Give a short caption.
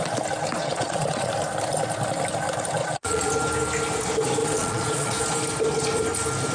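Water running and trickling through a hydroponic flood-and-drain gutter channel, with small drips.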